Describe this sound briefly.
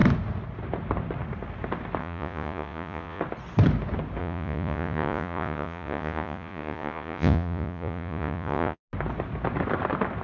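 Fireworks display heard from afar.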